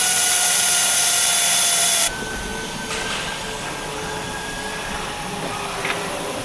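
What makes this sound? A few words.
air drill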